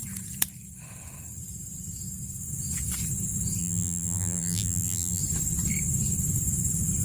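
Insects trilling steadily at a high pitch over a low rumble that grows gradually louder, with one sharp click just under half a second in.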